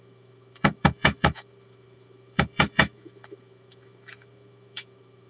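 Quick sharp taps of small plastic resin-mixing cups being handled: four in quick succession, then three more a second later, followed by a few faint ticks.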